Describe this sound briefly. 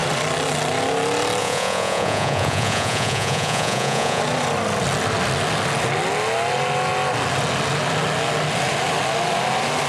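Several demolition derby cars' engines running and revving together, their pitch rising and falling over and over.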